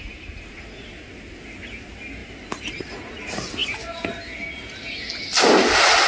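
A weighted cast net hits the pond surface, a short loud splash just under a second long, about five and a half seconds in. Before it there is only quiet outdoor ambience with a few faint bird chirps.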